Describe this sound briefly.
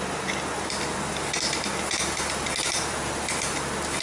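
Small glass-and-metal gamma-type Stirling engine's flywheel and crank linkage clicking as the flywheel is flicked round by hand. Irregular clusters of light ticks come over a faint steady hum. The engine is not yet running on its own while its glass cylinder heats up.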